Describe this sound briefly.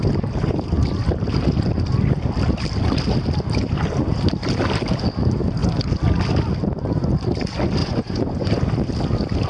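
Wind rumbling on the camera's microphone while kayaking, with irregular splashing from paddle strokes in the water and a thin steady high tone.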